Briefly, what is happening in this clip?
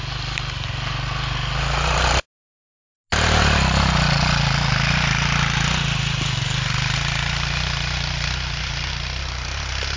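Bashan 200 quad's engine running as it rides over snow, getting louder as it comes closer.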